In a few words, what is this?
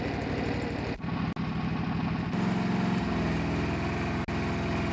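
lawn tractor engine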